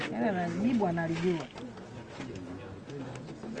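A man's voice speaking indistinctly for about the first second and a half, then quieter background talk.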